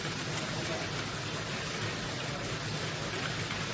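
Horizontal pillow-pack candy wrapping machine running, with a steady, even noise and no distinct beat.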